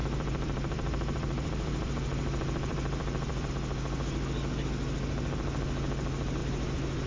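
Bell helicopter in flight, heard from inside the cabin: a loud, steady rotor and engine noise with a strong low hum that does not change.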